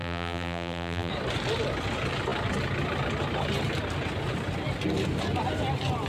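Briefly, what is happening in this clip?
Indistinct voices of people talking over a steady low engine hum from a large vehicle.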